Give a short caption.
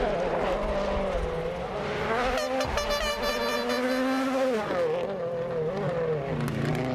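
Rally car engine at high revs, its pitch rising and falling again and again as the driver works through gears and lifts on the stage.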